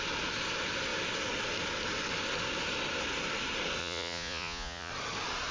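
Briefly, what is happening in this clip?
Brazing torch burning with a steady hiss as the copper discharge line is brazed onto a replacement mini-split compressor.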